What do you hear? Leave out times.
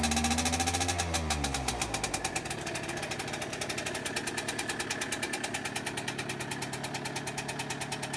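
Liquid-cooled two-stroke engine of a Yamaha Aerox scooter with a DR70 kit, running with its spark plug sitting loose in stripped threads, so compression is low.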